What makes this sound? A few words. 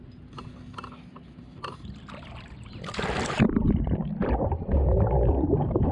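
splash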